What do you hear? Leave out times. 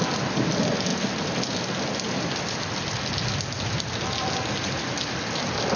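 Steady rain falling on pavement, a dense patter of drops.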